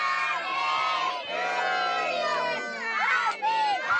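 A crowd of children shouting and cheering together, many high voices overlapping.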